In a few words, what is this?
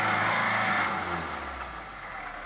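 pickup truck engine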